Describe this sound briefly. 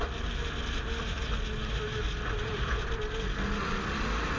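Pro Truck racing engine heard on board at full race pace, loud and unbroken, its note climbing and dropping back again and again as it accelerates and eases off around the track.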